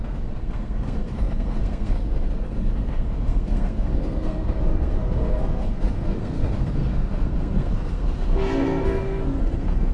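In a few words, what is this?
train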